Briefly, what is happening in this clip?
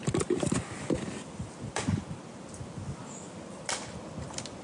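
Axe chopping firewood on a wooden chopping block, in separate sharp blows.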